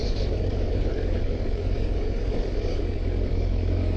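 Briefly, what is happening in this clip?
Kawasaki ZRX1200S inline-four motorcycle engine running on the move under a heavy low wind rumble on the microphone.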